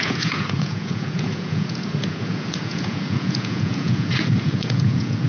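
Wood campfire crackling: irregular sharp pops and snaps over a low, steady flame noise.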